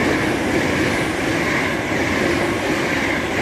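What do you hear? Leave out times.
LNER Class 800 passenger train passing through the station at speed without stopping.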